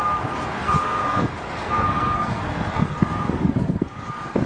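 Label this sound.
reversing alarm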